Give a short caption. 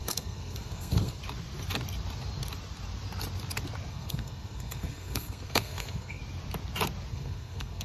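Scattered sharp clicks and light knocks of a hard plastic toy dinosaur figure being handled as a part is fitted onto it, over a steady low rumble.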